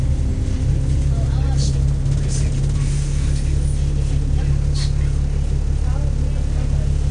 Bus ride
Captured a bit of a bus journey on a single decker out of town... sat towards the back to focus on engine noise but still reasonably busy. Faint background sound of automated announcements before each stop and doors opening / closing. Voice Recorder Pro with Samsung Galaxy S8 internal mics > Adobe Audition.